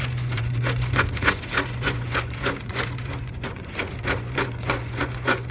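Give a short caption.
Plastic shopping cart rattling as it is pushed across a store floor.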